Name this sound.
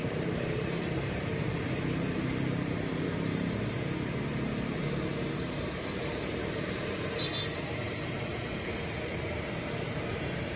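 traffic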